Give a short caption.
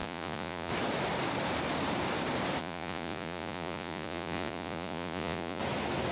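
Rocky mountain stream rushing and cascading over boulders: a steady, unbroken rush of white water.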